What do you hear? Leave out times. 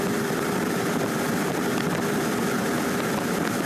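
Cessna 150's four-cylinder Continental O-200 engine and propeller running steadily in cruise, heard inside the cabin: a constant drone with a few held tones under a hiss of air.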